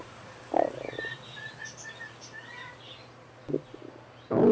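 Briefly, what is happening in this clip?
Stomach rumbling and gurgling in several short, bubbling growls.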